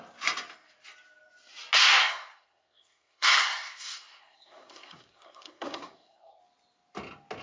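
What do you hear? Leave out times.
Ratcheting screwdriver backing screws out of a washing machine's sheet-metal panel.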